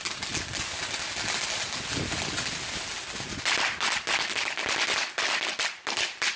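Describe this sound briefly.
Ghengis Fireworks Mega Eruption fountain firework burning.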